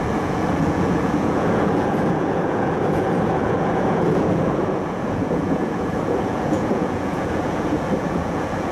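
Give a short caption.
Running noise heard inside an E231-1000 series electric train's motor car at speed: a steady rumble of wheels on rail and body noise.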